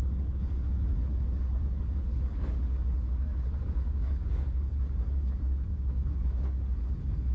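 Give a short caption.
Steady low rumble of a vehicle on the move.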